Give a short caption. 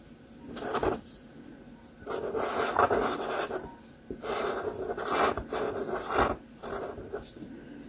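Felt-tip marker writing cursive letters on paper: short, irregular strokes of the tip across the sheet, broken by brief pauses between letters.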